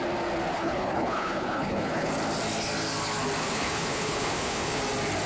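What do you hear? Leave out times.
A pack of Super Truck race trucks running hard around a short oval, several engine notes overlapping and rising and falling.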